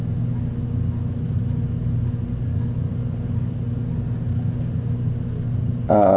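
Steady low hum of room noise, unchanging, with a man starting to speak near the end.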